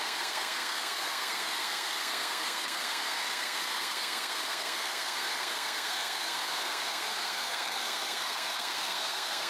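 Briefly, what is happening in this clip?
Düden Waterfall's several falls pouring into their pool: a steady, unbroken rush of falling water.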